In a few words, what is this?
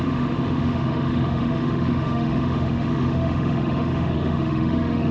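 starter motor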